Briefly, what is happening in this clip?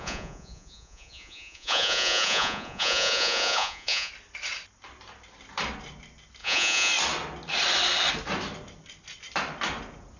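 Cordless battery rivet tools, a Makita 40V XGT and a Bosch 18V, setting 1/4-inch (6.4 mm) blind rivets.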